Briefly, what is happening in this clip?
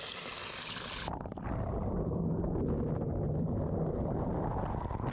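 A stream of water gushing into a plastic bucket.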